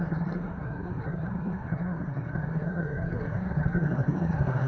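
Small outboard motor on an aluminium john boat running steadily at a constant speed as the boat cruises along.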